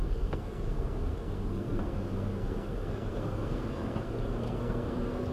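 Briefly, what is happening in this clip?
Car cabin noise while driving in heavy rain: a steady engine and road rumble whose pitch shifts as the car speeds up and slows, with scattered faint ticks of rain on the windshield.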